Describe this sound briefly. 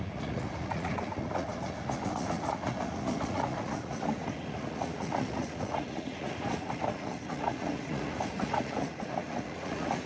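A Pakistan Railways passenger train hauled by a GEU-40 diesel-electric locomotive passing close by at speed. A long run of coaches goes by, their wheels clattering over the rail joints in a steady clickety-clack.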